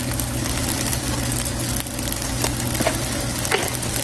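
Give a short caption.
Fried rice frying in a pan, a soft sizzle over a steady low hum, with a few faint light clicks.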